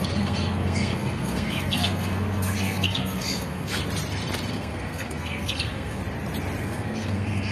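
Small birds chirping: short, scattered high chirps over a low steady hum.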